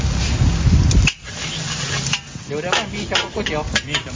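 Metal spatula scraping and clanking against a wok as fried noodles and egg sizzle in it. The sharp scrapes come in a run from about two seconds in to past the four-second mark.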